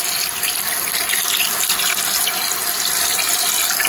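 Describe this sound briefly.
Bee-feeding syrup poured from a plastic canister into a plastic feeder tray in a wooden hive.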